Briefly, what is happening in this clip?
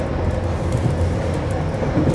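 JR Kyushu 303 series electric train running at speed, heard from the driver's cab: a continuous rumble with irregular clacks of the wheels over the rails and a steady hum.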